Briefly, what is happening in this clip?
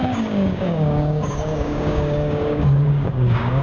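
Drift car engine revving up and down over and over.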